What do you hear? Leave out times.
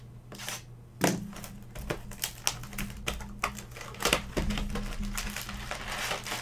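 Plastic wrapping on a box of Panini Mosaic Fast Break basketball cards being torn and crinkled as it is opened, with a few knocks from handling the box.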